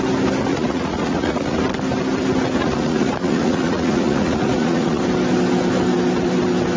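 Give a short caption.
Large outboard motor running at high speed, heard close up, with rushing spray and wind noise on the microphone.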